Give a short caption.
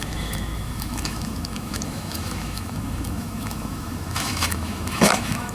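Kitten licking and smacking at wet food pushed from a syringe into its mouth: a run of faint, wet clicks.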